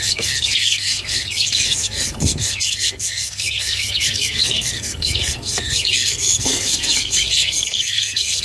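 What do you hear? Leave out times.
Budgerigars chirping in a continuous, high-pitched, rapid chatter, with a few soft knocks.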